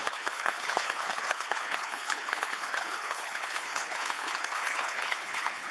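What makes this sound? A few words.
applause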